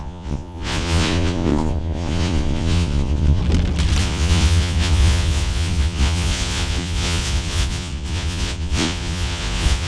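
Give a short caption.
Rain falling hard on a surface in a severe thunderstorm.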